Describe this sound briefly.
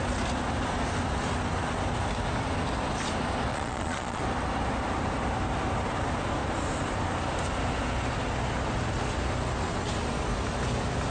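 Steady rumble of idling diesel semi trucks at a truck-stop fuel island, an even drone with no single event standing out.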